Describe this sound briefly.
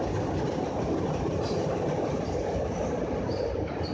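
Freight cars of a CN freight train rolling across a steel railway bridge: a steady, loud rumble and clatter of wheels on the rails.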